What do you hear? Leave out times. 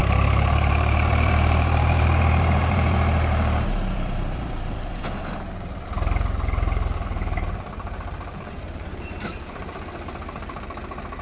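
Swaraj 744 FE tractor's three-cylinder diesel engine running while pulling a trolley loaded with sand.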